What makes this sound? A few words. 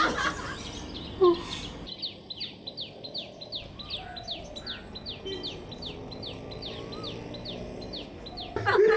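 bird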